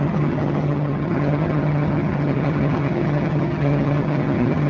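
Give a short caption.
Steady cabin noise of a Boeing 737-800 at cruise, heard from inside the cabin: a constant low drone from its CFM56-7B engines under a rush of airflow.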